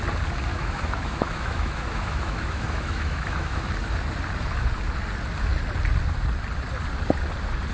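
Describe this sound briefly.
Steady outdoor noise: a hiss with a fluttering low rumble and a few scattered faint ticks.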